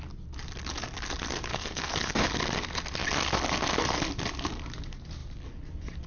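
Plastic wrapper of a baseball trading-card pack crinkling as it is torn open by hand, lasting about four seconds and loudest in the middle. It is followed by a few light ticks as the stack of cards is handled.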